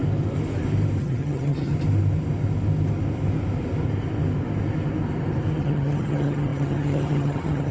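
Incheon Line 2 driverless metro train running between stations, heard from inside the front car: a steady low rumble of wheels on rail and traction motors.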